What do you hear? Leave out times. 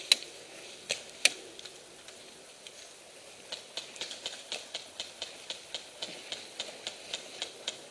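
Airsoft guns firing long full-auto bursts, a fast dense rattle broken by short pauses.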